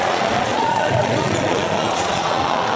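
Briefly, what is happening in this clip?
A basketball dribbled and bouncing on a hardwood court, with repeated short strikes, heard in a large gym over a steady wash of indistinct voices.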